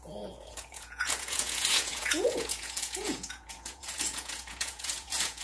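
Plastic packaging crinkling and rustling as it is handled, with a few brief soft vocal sounds from a child.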